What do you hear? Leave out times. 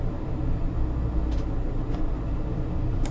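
Computer keyboard being typed on in short, irregular bursts of keystrokes.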